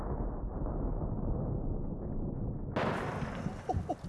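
Slowed-down sound of a magnum revolver shot blowing apart a watermelon: a long, deep, muffled rumble with no high end. About three seconds in it cuts off abruptly into real-time outdoor sound.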